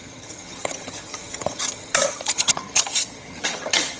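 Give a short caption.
A plastic tub being handled.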